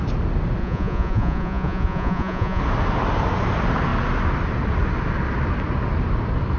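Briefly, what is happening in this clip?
City street traffic: a steady low rumble of vehicles.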